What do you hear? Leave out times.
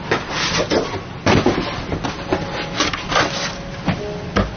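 Brown paper package rustling and crinkling as it is handled.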